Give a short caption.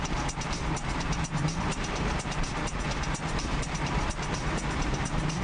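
Road and wind noise inside a car cruising at freeway speed. A steady low engine drone rises slightly a couple of times, over frequent short ticks.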